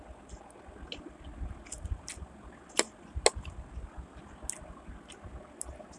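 Person eating chow mein with a fork: chewing and slurping noodles, with scattered sharp clicks of the fork against the plate. The two loudest clicks come half a second apart, about two and a half seconds in.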